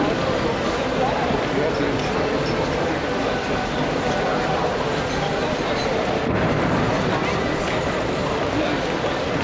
stuttgart, kleiner schlossplatz
sunday on the Kleiner Schlossplatz
Stuttgart, Germany